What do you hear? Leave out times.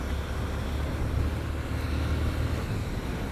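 Honda CB300 motorcycle riding on a wet road: a steady, heavy low rumble of wind on the microphone over the single-cylinder engine running and the tyres hissing on the wet asphalt.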